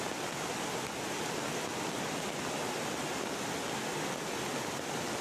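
Waterfall rushing: a steady, even noise of falling water with no let-up.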